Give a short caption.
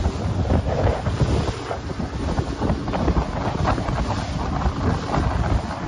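Wind buffeting the microphone and water rushing and splashing along the hull of a motorboat underway at sea, a steady loud rush that surges and eases.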